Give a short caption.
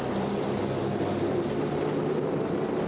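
Electric tram running along the track, a steady rumbling of motors and wheels on rails.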